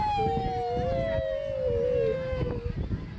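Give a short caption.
A young child's long, drawn-out vocal sounds.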